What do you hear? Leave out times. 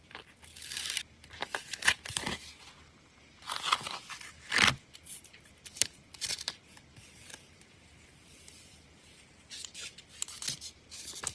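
Paper handling: sheets of a memo pad being flipped and a stack of printed paper cards being shuffled and fanned, giving short rustling, crinkling and snapping bursts with quiet pauses between.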